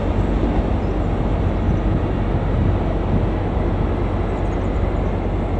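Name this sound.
train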